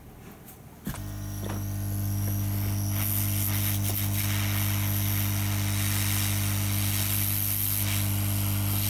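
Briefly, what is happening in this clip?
Hot air gun blowing onto blue heat-shrink sleeves over soldered wire joints.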